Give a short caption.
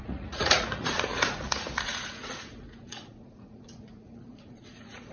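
Salt crystals crushed between fingertips and sprinkled into a pot of stew.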